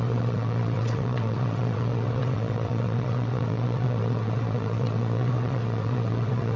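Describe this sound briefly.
A small motor running with a steady low hum and a faint hiss of air.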